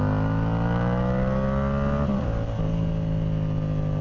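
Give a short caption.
Yamaha R7's 689 cc parallel-twin engine through a Yoshimura AT2 full exhaust system, under way.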